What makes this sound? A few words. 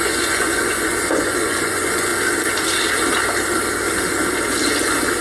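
water tap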